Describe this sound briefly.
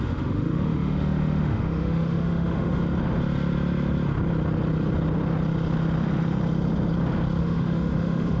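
Honda CRF450R's single-cylinder four-stroke engine running as the bike is ridden, its pitch rising and falling several times with throttle and gear changes.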